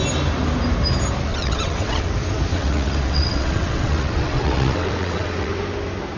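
Road traffic: vehicle engines running with a steady low rumble, easing off a little near the end.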